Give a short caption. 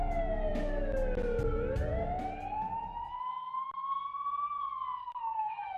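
Ambulance siren in a slow wail.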